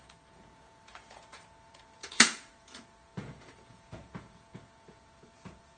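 Hard plastic vacuum parts and a Makita cyclone dust collector attachment being handled on a wooden workbench: a sharp plastic click about two seconds in, then several dull knocks as pieces are set down and picked up.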